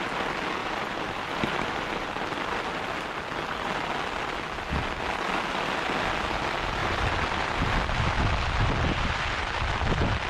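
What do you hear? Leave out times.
Heavy rain falling steadily, a dense hiss of drops.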